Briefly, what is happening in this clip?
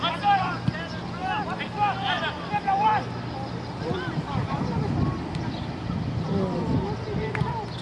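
Players' shouts and calls on an outdoor soccer pitch, heard at a distance.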